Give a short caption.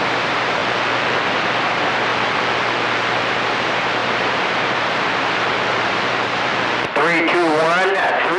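Cobra 2000 CB base radio receiving channel 28.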